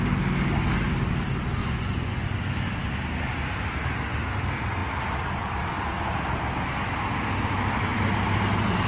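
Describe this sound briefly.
Steady rumble of road traffic.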